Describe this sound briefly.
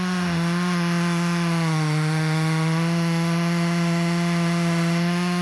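Two-stroke chainsaw running at full throttle while cutting into the base of a large tree trunk.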